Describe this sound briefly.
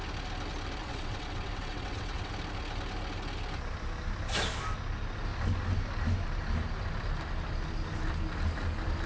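Heavy trucks rolling slowly past one after another.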